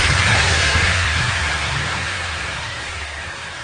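Electro house breakdown: a wash of white noise over a low bass rumble, with no beat, fading away steadily like the tail of a crash or impact effect.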